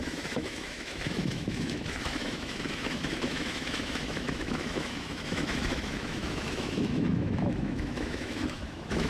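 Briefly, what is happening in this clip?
Mountain bike rolling over dry fallen leaves and dirt singletrack: a steady crunch and crackle of tyres through the leaves, with constant small rattles from the bike and low wind rumble on the microphone.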